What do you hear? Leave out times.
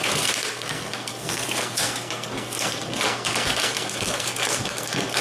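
Water from a kitchen faucet splashing into the sink as raw chicken is rinsed under it, with scattered light taps and knocks.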